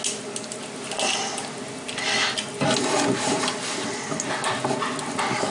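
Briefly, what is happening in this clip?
Handling noise of toys being rummaged through close by: scattered light clicks, taps and soft rustles.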